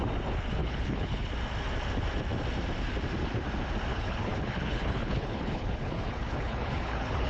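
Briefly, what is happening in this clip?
Steady road and engine noise from a moving vehicle, with wind rumbling on the microphone.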